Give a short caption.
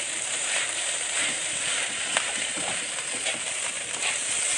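Rice sizzling in a hot metal wok as a metal spatula keeps stirring and scraping it, frying the rice dry, with sharp clinks of the spatula against the pan now and then.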